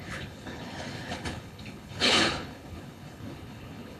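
Mostly quiet room with one short, breathy sniff about two seconds in: a person smelling a freshly served plate of food held up close.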